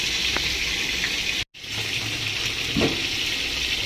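Large pot of spiced water at a vigorous rolling boil, bubbling and hissing steadily, with a brief break in the sound about one and a half seconds in.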